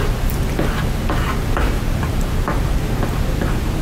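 Plastic stylus ticking faintly against an LCD writing tablet as words are written on it: a few irregular clicks, roughly half a second to a second apart.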